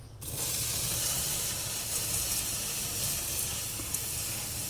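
Red-hot mild steel flat bar, just fusion-welded with an oxy-acetylene torch, sizzling as tap water runs over it and flashes to steam, with the water splashing into a stainless steel sink. The steady hiss starts suddenly about half a second in.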